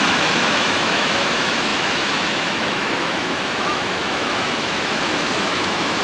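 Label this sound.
noise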